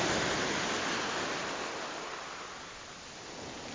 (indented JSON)
{
  "title": "豐原里, Taitung City - the waves",
  "date": "2014-09-04 14:42:00",
  "description": "At the seaside, Sound of the waves, Very hot weather\nZoom H6 XY+Rode Nt4",
  "latitude": "22.72",
  "longitude": "121.12",
  "altitude": "7",
  "timezone": "Asia/Taipei"
}